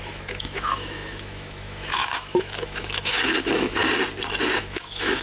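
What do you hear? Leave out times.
Thick, snow-like freezer frost being scraped and dug loose from the freezer, a dense run of crunching and scratching, with short pauses between bursts.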